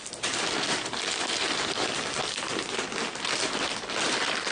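Packaging crinkling and rustling as it is handled, with many short, sharp crackles.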